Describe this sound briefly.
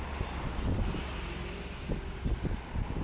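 Road and engine noise from a moving vehicle, with wind buffeting the camera's microphone in uneven low thumps.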